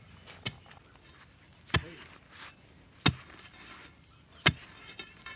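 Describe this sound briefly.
Chopping with a knife or cleaver.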